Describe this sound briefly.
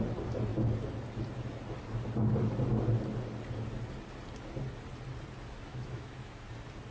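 Steady rain falling on water.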